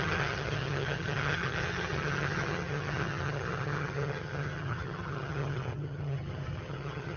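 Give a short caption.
Mitsubishi Pajero Pinin's four-cylinder GDI petrol engine revving up and down as the 4x4 drives through deep mud, its pitch rising and falling again and again.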